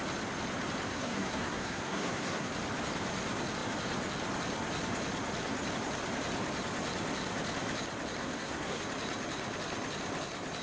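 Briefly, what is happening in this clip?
Burmeister & Wain seven-cylinder two-stroke marine diesel engine running steadily, heard close to its exhaust valve gear: a loud, even din with a fast, regular clatter.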